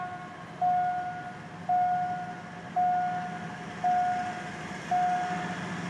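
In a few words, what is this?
train horn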